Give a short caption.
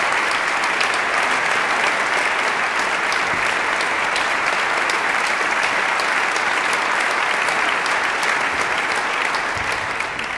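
Concert-hall audience applauding steadily.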